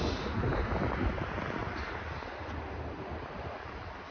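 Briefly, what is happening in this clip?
Steady road and engine rumble heard from inside a moving car, with three sharp thumps spread through it.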